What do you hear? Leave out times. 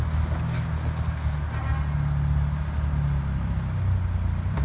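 Link-Belt LS-78 crawler crane's diesel engine running with a steady low drone.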